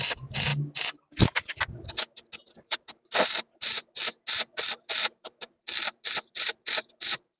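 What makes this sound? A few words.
hammer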